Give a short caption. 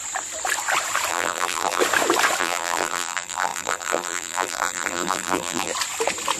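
Forest stream ambience: a steady high-pitched insect drone over trickling water.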